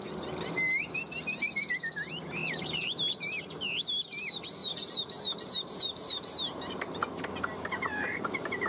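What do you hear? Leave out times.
Chinese hwamei (họa mi) singing.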